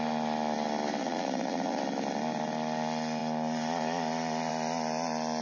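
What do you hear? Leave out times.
Small petrol engine of a mini weeder (rotary tiller) running at high speed while its tines churn loose soil. The engine note wavers up and down several times as the load on the tines changes.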